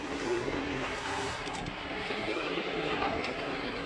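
Riding noise on an electric scooter: wind rumbling on the body-worn microphone, under a wavering hum that rises slightly in pitch.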